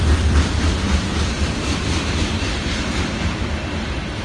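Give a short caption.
Union Pacific freight cars rolling past on the rails, a steady rumble with wheels clicking over the rail joints.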